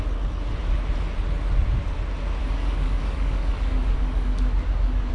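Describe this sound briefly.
Steady rush of wind buffeting the microphone along with road traffic noise while riding a bicycle through town.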